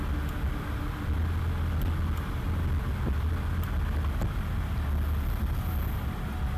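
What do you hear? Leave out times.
A steady low rumble with hiss underneath, with a few faint clicks.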